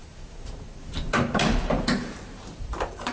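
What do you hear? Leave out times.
Elevator doors being opened at a landing.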